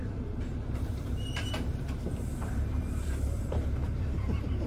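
Steady low rumble of a city bus's engine and running gear heard inside the passenger cabin, with a couple of sharp clicks or rattles.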